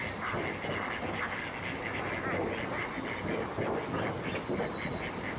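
Water rushing over a low stone weir, a steady, crackling flow, with high bird chirps around the middle.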